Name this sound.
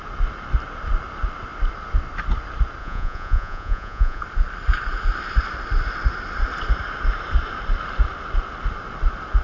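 water lapping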